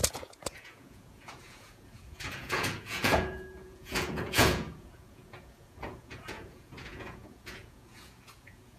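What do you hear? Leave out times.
Scattered knocks, clicks and scrapes of something being handled and moved, like a door or panel.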